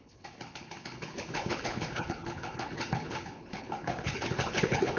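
A container shaken hard upside down over a bowl to get its stuck contents out: a fast run of rattling knocks, starting about half a second in and getting louder.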